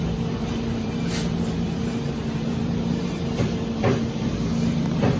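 Steady mechanical hum of shop equipment in a seafood market, holding several even tones over a low rumble, with a few sharp clicks and knocks, the loudest about three and a half seconds in.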